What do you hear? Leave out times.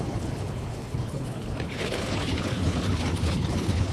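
Ryko in-bay automatic car wash running over the car, heard from inside the cabin: water spraying on the body and glass over a steady low machine hum.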